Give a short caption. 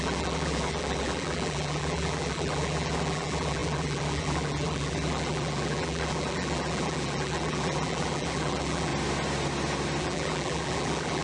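Cessna 172's piston engine and propeller running steadily in flight, heard loud from inside the cockpit.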